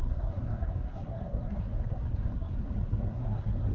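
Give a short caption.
Steady low rumble of engine and road noise heard from inside a moving vehicle.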